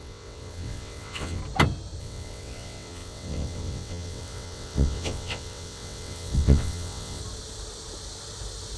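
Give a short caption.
About ten scattered thunks and knocks from a van's rear tailgate being pushed up and worked by hand. The tailgate is unusually heavy and will not shut, which the owner takes for a failed part.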